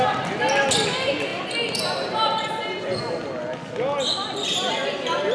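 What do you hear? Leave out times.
Basketball game on a hardwood gym floor: the ball bouncing with sharp knocks, under voices calling out, all echoing in the large hall.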